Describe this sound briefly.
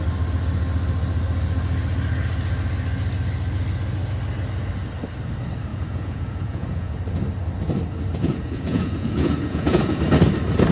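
Shore Line East commuter train pulling out.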